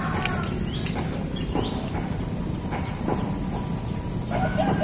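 Outdoor ambience: a high, steady insect trill that stops about four and a half seconds in, with a few short rising bird chirps and some faint clicks.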